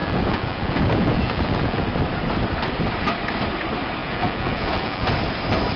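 Heavy wind buffeting on the microphone held out of a carriage window, over the running rumble of a moving steam-hauled train. It cuts off suddenly at the end.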